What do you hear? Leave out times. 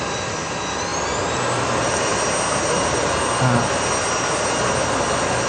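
Vorwerk Kobold VB100 upright vacuum cleaner running steadily.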